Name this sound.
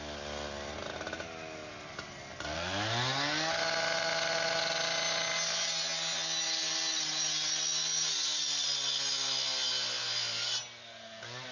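rotary saw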